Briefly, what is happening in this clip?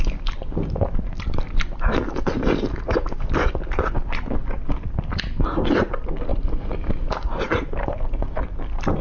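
Close-miked wet chewing, biting and lip-smacking of sauce-covered braised beef tendon.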